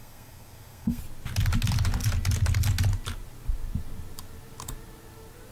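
Typing on a computer keyboard: a quick run of keystrokes about a second in, lasting under two seconds, followed by a couple of single key presses.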